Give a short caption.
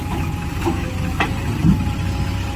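JCB 3DX backhoe loader's diesel engine running steadily under load while the backhoe arm swings a full bucket.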